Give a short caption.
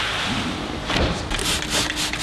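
Stiff detailing brush scrubbing cleaner into a car's door trim and door panel: quick back-and-forth strokes, stopping briefly a few times.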